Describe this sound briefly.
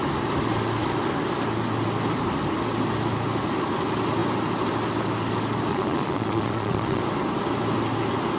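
Steady rushing of a fast-flowing river, with a low hum underneath that swells and fades slowly.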